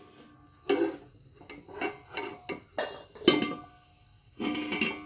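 A ladle scraping and clinking against a metal pot while whole spices are stirred in hot oil, in a series of short strokes with brief gaps between.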